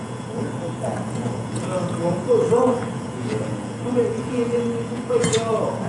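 A spoon clinks against a plate about five seconds in as food is scooped up, under faint talking.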